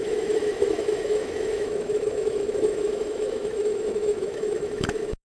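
Steady engine-like drone heard through water, with a strong hum just under 500 Hz. It cuts off abruptly about five seconds in.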